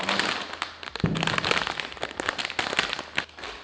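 Crinkly chip bag rustling and crackling as it is handled and a hand rummages inside it: dense, irregular crackling throughout.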